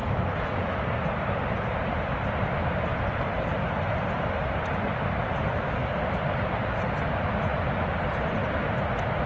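Steady roar of rushing water pouring down a dam spillway, an even, unbroken rush of noise.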